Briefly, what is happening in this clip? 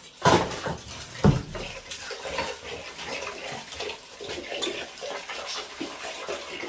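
Kitchen tap running into a steel bowl of chopped fenugreek leaves, with hands swishing and splashing the leaves in the water as they are washed.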